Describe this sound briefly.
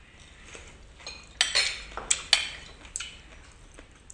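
Metal spoon clinking against ceramic bowls and plates while eating.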